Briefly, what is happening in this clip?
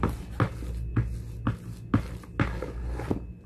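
A plastic spoon stirring and scraping a dry mix of flour and bird-feed pellets around a plastic basin: an irregular run of gritty scrapes and knocks.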